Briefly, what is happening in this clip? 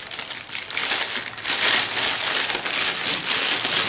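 A plastic bag of skincare products crinkling and rustling as it is pulled and torn open by hand.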